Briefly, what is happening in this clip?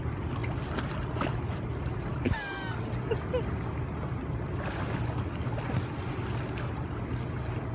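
Steady rushing of a shallow river flowing over rocks.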